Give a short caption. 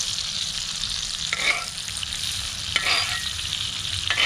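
Steak frying in butter in a cast iron skillet over a wood fire, with a steady sizzle.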